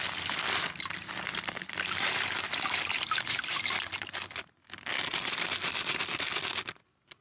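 Table salt poured in a stream from a plastic bag into a bucket of water, with a steady pouring and splashing. The sound breaks off for a moment about four seconds in, resumes, and stops shortly before the end.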